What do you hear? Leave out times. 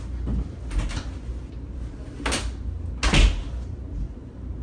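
Handling noises from a gimbal unboxing: light clicks and rustles.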